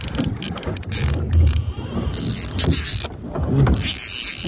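Click-and-pawl fly reel ratcheting in rapid bursts of clicking as line goes on and off the spool while a hooked trout is played, with brief pauses between bursts.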